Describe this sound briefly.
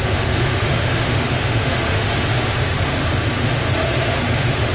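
Steady low rumble inside a car of the Atlanta airport Plane Train, a rubber-tyred automated people mover, as it runs at speed through its tunnel.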